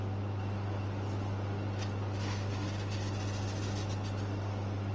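A steady low hum, with faint gritty rustles of coarse salt being pushed about by hand over a salmon fillet on a metal baking tray from about two seconds in.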